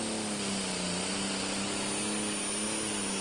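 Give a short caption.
Pro stock pulling tractor's turbocharged diesel engine running hard under load with a high whine.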